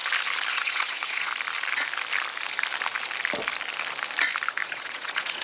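Bacalaito-battered chicken pieces deep-frying in a pot of hot oil: a dense, steady crackle and sizzle of bubbling oil, with one brief knock a little over halfway through.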